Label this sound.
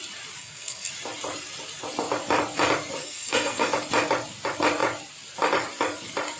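spatula stirring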